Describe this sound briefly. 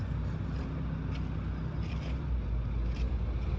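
Excavator's diesel engine running, its pitch shifting a little now and then, with scattered sharp clicks and clanks.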